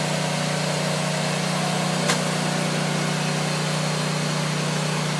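A grout mixer-pump rig running steadily with a constant low engine drone, as bentonite grout is mixed for pumping into the well. There is a light click about two seconds in.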